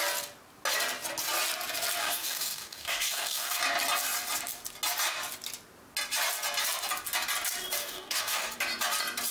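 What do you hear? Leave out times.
A utensil scraping and clinking against an oven tray in repeated spells with short pauses, working burnt, stuck-on cabbage off the hot tray.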